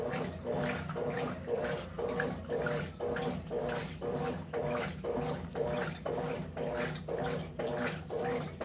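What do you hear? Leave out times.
Brastemp BWT12 12 kg top-loading washing machine in its wash cycle: water and clothes sloshing in a quick, even rhythm as the agitator swings back and forth, over a steady machine hum.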